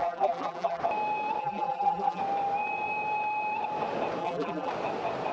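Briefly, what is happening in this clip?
Sound of an O-gauge model steam locomotive.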